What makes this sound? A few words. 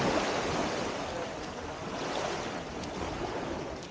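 waves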